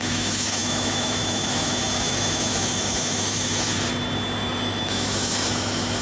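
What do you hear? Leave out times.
Robot-mounted milling spindle machining a steel plate.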